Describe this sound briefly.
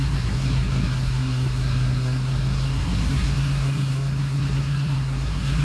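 Polaris RZR 1000 side-by-side's parallel-twin engine running under way on a trail, a steady hum that swells and eases slightly a few times with the throttle.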